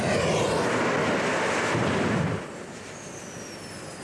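Jet aircraft at full power launching off an aircraft carrier's catapult: a loud rushing roar for about two and a half seconds, then falling away to a lower jet rumble with a high turbine whine gliding down in pitch.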